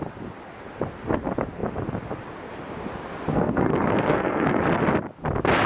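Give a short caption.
Wind buffeting the microphone in uneven gusts over the steady rush of a waterfall cascading over rocks.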